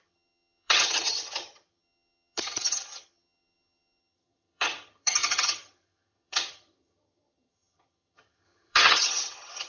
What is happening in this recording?
Sound effects > Objects / House appliances
OBJCoin Large, Drop, Spin Nicholas Judy TDC
A large coin dropping and spinning.